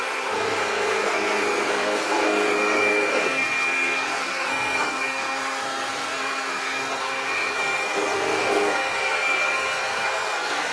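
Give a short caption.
Floor-mopping robot running: a steady whirring hiss from its motors with a thin high whine over it, a lower hum joining in briefly a couple of times.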